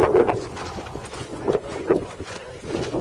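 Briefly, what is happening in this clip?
Loud, irregular rubbing and buffeting on a handheld camera's microphone as its holder walks.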